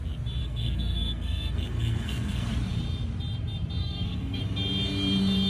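A procession of motorcycles riding past, their engines making a steady low rumble, with one bike's pitch falling away just at the start as it passes. Short high-pitched tones sound repeatedly over the engines and are held longest near the end.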